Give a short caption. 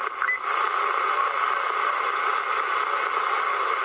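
Uniden Bearcat 980SSB CB radio receiving long-distance stations on channel 38 lower sideband (27.385 MHz): continuous single-sideband voices with band noise, thin and narrow in tone, from the radio's speaker.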